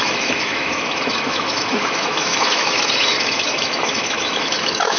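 Whole boiled eggs frying in smoking-hot oil in an iron kadai, sizzling with many fine crackling pops. The crackle grows busier about two seconds in, with a brief louder burst near the end.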